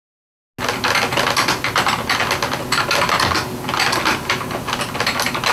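Fast typing on a computer keyboard: rapid key clicks in uneven bursts, starting about half a second in after dead silence.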